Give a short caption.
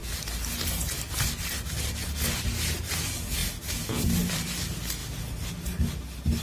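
A damp cloth rubbed over the paper-covered surface of a demijohn: faint wiping strokes.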